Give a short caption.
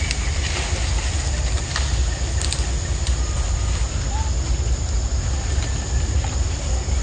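Forest ambience: a steady low rumble, a constant high insect drone, and a few scattered light clicks.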